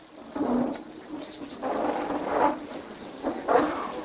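Paper pages rustling as a Bible is turned to Romans 12, a patter of noise lasting a few seconds, with a short low voice sound just under a second in.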